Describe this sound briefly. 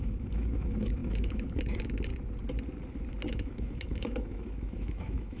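Mountain bike rolling over a snow-dusted dirt trail heard from a bike-mounted camera: a steady low rumble of wind and tyre noise on the microphone.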